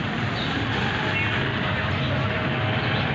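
Steady outdoor background noise with faint, indistinct distant voices and a low hum.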